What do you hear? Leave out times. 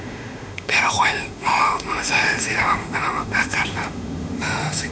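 A man whispering to the camera in short phrases with brief pauses.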